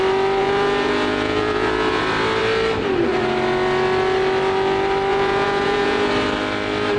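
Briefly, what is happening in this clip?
Ford GT40 Mk1's small-block V8 racing engine heard from inside the cockpit at speed on track.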